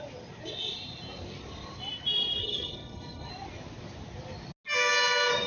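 Vehicle horns sounding over low traffic rumble: a short toot about a second in and another at about two and a half seconds, then, after a moment's dropout, a loud, longer horn blast near the end.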